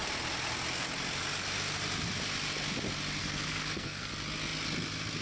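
Engines of a city bus and a small box truck running close by at an intersection: a steady low engine hum under a steady hiss, with a few short knocks through the middle.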